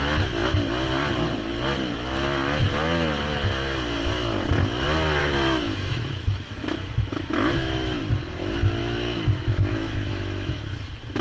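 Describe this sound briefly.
Dirt bike engine heard from on board, its revs rising and falling constantly as the bike works through deep mud and ruts.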